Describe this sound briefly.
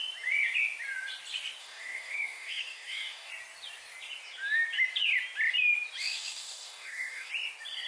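Small birds chirping and singing in bursts of quick, high notes.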